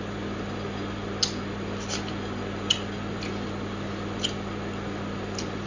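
Steady low electrical hum, with a handful of faint, light clicks of wooden chopsticks against a ceramic plate.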